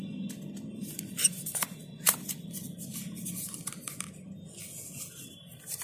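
Small cardboard box opened by hand: scattered light scrapes and clicks as the paper flaps are pulled open and folded back. A steady low rumble sits underneath and fades out about five seconds in.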